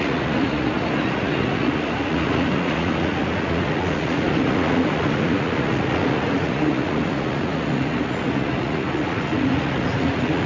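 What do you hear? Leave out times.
Loud, steady rumble of street traffic.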